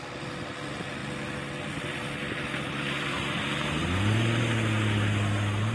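Truck hauling a boat on its flatbed drives past close by, engine running with the hiss of tyres on gravel; the engine pitch rises about four seconds in as it pulls away, then rises again near the end.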